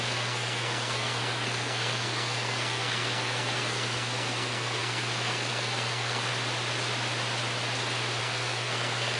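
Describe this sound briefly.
Steady rain pattering on a porch roof, an even hiss with no breaks, over a steady low drone.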